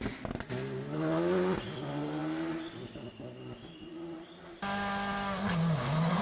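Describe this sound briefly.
Rally cars passing one after another on a tarmac stage, their engines revving high and dropping repeatedly through quick gear changes.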